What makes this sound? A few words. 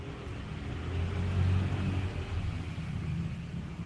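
vehicle engine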